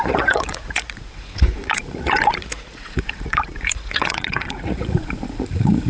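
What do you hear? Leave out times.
Sea water sloshing and gurgling against a camera held at and just below the surface, with irregular splashes.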